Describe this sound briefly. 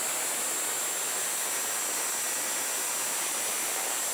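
Homemade 15 kV DC spark gap arcing across a short gap.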